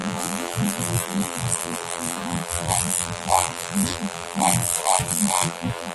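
Ballpoint pen scratching across paper in short sketching strokes, a handful of louder quick strokes from about two and a half seconds in.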